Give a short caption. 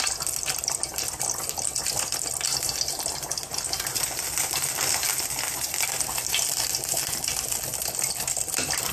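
Stovetop cooking: a steady crackle of many small pops and clicks from salmon simmering in a pot of broth beside a hot frying pan, with a few louder ticks.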